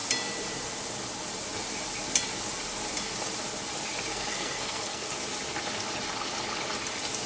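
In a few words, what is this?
deep frying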